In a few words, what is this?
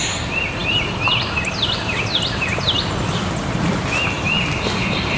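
bird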